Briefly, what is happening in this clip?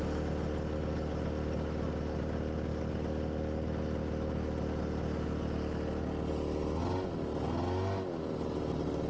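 Vintage Arctic Cat snowmobile's two-stroke engine running under way at a steady speed.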